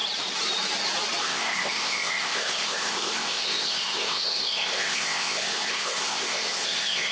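Honeybees buzzing steadily around a hive entrance, with short bursts of bird chirping about half a second in, around three and a half seconds in and near the end.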